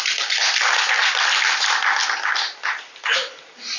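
Audience applauding: many hands clapping together, fading to a few last claps about three seconds in.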